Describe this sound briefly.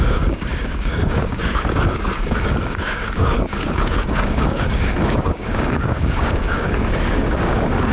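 Mountain bike descending a dirt trail: wind buffeting the microphone, tyres rolling over dirt and rocks, and the bike rattling with frequent knocks over bumps.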